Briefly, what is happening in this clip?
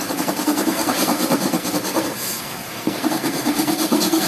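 Pencil scratching faintly on paper as a drawing is coloured in.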